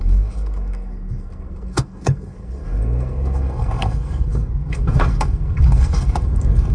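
Car engine running as the car drives up a rough track, a steady low rumble with a few sharp knocks.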